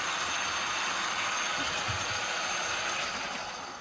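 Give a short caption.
Traxxas X-Maxx RC truck's electric motor and drivetrain running with the wheels spinning freely off the ground, a steady loud whir.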